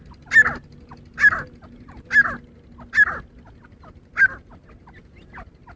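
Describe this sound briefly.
Grey francolin calling.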